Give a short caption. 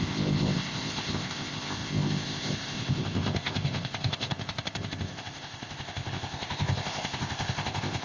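Single-cylinder diesel engine of a two-wheel walking tractor running with a fast, chugging beat, uneven while it works to free the machine from deep paddy mud.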